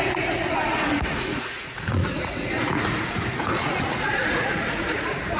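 Indoor ice rink ambience: a steady background hum with faint indistinct voices, broken by a few sharp clicks and knocks, the loudest about a second in.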